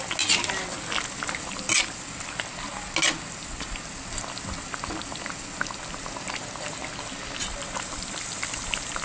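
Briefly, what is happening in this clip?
A metal ladle stirring simmering chicken afritada in a pan, clinking against the pan now and then over a steady low bubbling hiss.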